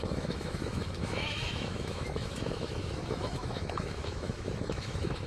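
Hooves of a running herd of horses and sheep drumming on grass, a dense, irregular thudding, with a sheep bleating briefly about one and a half seconds in.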